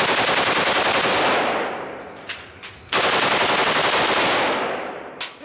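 Bipod-mounted machine gun firing two full-automatic bursts, each about a second and a half long, with about a second and a half between them. Each burst trails off in a long echo in the enclosed indoor range.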